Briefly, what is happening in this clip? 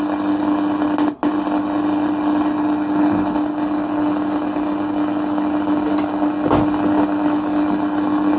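Homemade radio receiver's loudspeaker giving steady static hiss with a low hum, broken by several sharp clicks and crackles.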